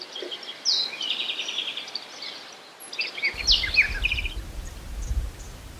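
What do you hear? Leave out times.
Several wild birds chirping and trilling, with short calls and rapid chattering phrases overlapping.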